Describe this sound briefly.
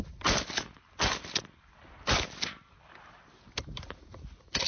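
Shotgun fired during a rabbit hunt.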